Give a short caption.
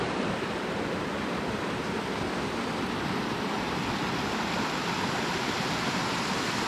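Small waterfall cascading over rock ledges into a creek pool: a steady, even rush of falling water.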